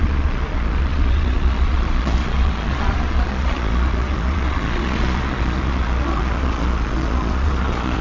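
City street ambience: a steady wash of road traffic noise with a low rumble.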